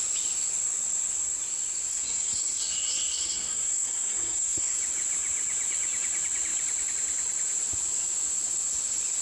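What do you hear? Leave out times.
Steady high-pitched drone of insects.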